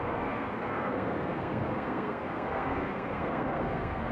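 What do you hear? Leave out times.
Boeing 777F freighter's twin GE90 turbofan engines at takeoff thrust as it climbs out just after liftoff.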